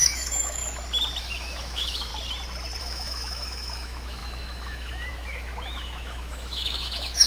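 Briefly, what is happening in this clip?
Nature-soundscape track of songbirds singing over gently lapping, babbling stream water.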